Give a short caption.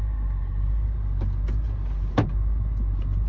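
BMW E39 M5's 4.9-litre V8 idling steadily shortly after a cold start, heard from inside the cabin. A few sharp clicks stand out over the idle.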